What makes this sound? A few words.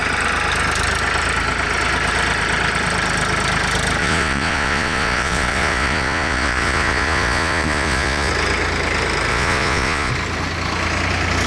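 level crossing buzzer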